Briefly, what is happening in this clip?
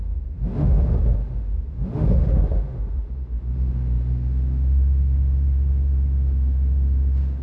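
Bentley Continental GT's 6.0-litre twin-turbocharged W12 engine starting up.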